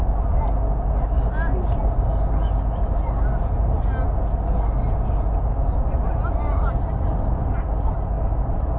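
Steady low road and engine rumble heard from inside a vehicle travelling at highway speed.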